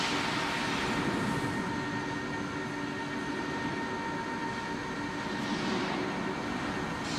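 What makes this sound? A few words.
machinery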